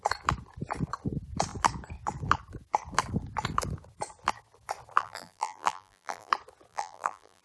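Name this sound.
horse hooves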